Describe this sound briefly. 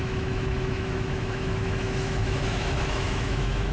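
Car driving on a wet, slushy road: steady road and engine rumble with tyre hiss.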